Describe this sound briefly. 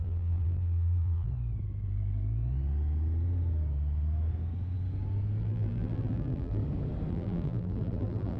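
Vehicle engine running under way, its pitch rising and falling with throttle and gear changes, over a steady rushing noise.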